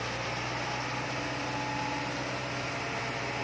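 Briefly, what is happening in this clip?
Heavy diesel engine running steadily while concrete is discharged down a mixer chute into a tremie hopper.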